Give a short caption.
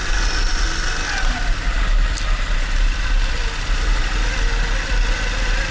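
Motorbike engine running steadily as it is ridden over rough paddock grass, with a constant low drone and wind noise on the microphone. A single sharp knock comes late on.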